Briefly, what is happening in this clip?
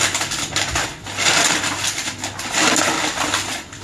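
Paper rustling and crinkling in about four bursts as a glass bowl is wrapped in it.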